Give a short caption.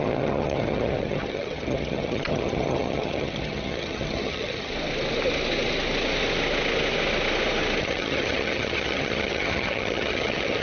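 Street traffic heard from a moving bicycle.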